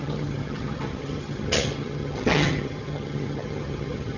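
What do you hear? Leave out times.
Two knocks over a steady room hum.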